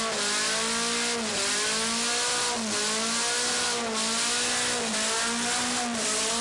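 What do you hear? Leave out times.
A car engine is revved hard during a burnout while the rear tires spin.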